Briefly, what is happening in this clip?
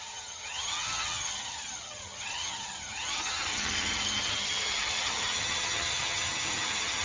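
Electric drill with a 16 mm flat spade bit boring into the edge of a wooden door.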